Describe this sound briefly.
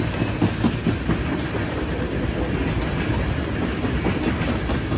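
Freight train of tank cars rolling past, a steady rumble with the wheels clacking over rail joints.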